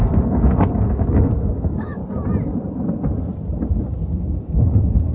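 Thunder rumbling in a heavy, rolling low drone that swells about a second in and again near the end, from a thunderstorm overhead.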